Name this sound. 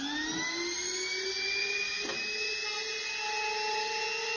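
edge banding machine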